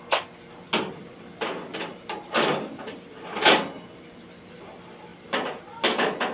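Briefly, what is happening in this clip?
Scattered household knocks and clunks, about a dozen short ones.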